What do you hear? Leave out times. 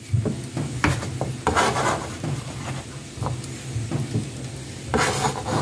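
Kitchen knife slicing through pickled dongchimi radish on a plastic cutting board: irregular crisp cuts and knocks of the blade on the board, with some scraping of the slices.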